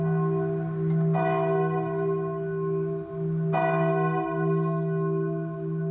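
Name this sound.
church bell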